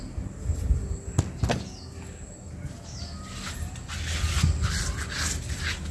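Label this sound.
bird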